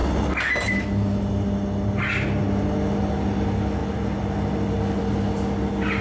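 Microwave oven being set and started: button beeps and a click just before half a second in, then the steady hum of the oven running on a three-minute cook.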